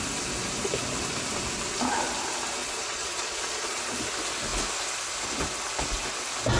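Apples, acorn squash and beets sizzling steadily as they sauté in a skillet, with a few light clicks and a single knock near the end.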